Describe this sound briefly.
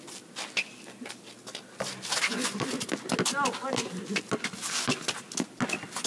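Basketball bouncing on an outdoor asphalt court in a one-on-one game.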